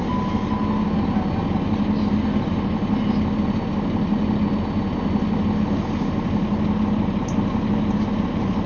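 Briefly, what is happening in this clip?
The Cummins ISL9 diesel engine of a 2011 NABI 40-SFW transit bus, heard from inside the cabin, running steadily with a constant low drone. A few short high hisses break in now and then.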